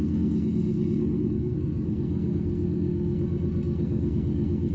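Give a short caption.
Chevrolet K1500 pickup's 350 small-block V8, exhausting through a Flowmaster Super 10 muffler with no catalytic converters, is cold-started.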